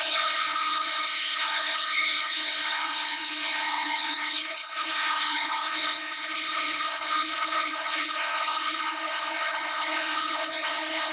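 Oscillating multi-tool with a titanium-coated metal-cutting blade running and cutting through a steel drywall screw: a steady high buzz with metal rasping over it, starting just after the start and cutting off shortly before the end.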